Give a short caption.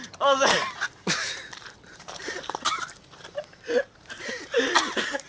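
Several young men's voices in bursts of shouting and laughing, with coughing, separated by short quiet gaps.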